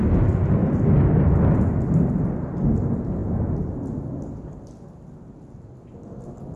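A long roll of thunder that rumbles loudly and then fades away over about five seconds, over the steady hiss of heavy rain.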